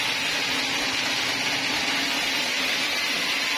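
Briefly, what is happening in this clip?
Log band saw cutting lengthwise through a hardwood log.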